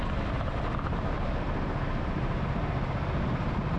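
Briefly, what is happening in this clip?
Steady rush of wind and road noise picked up on a moving motorcycle, heaviest in the low end and holding even throughout.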